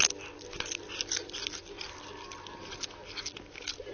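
A cat biting and chewing a sheet of dried nori seaweed close up: crisp crunches and crackles, thickest in the first second or so, then sparser bites.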